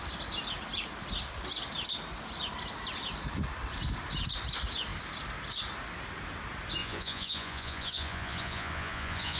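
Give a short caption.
Small birds chirping in short, high, repeated notes over a steady outdoor hiss.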